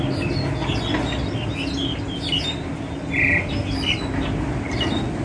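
Wild songbird calls: a run of quick, short chirping notes, with one louder, harsher note about three and a half seconds in, over a steady low hum.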